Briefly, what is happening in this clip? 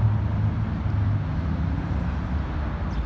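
Steady city street traffic noise.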